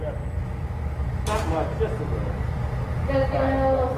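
Steady low rumble of a glassblowing hot shop's gas-fired furnaces and glory holes with their ventilation, under brief fragments of speech.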